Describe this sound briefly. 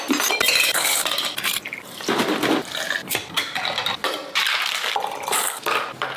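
Stainless steel cocktail shaker and its metal pieces clinking and clattering as they are handled.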